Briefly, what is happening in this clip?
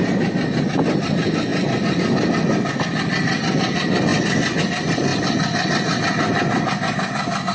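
ALCO diesel locomotive engine running as it hauls a double-stack container train toward the listener, growing steadily louder as it approaches.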